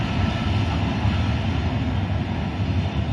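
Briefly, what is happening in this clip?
Diesel-electric freight locomotives rumbling as the train moves away, the sound fading steadily.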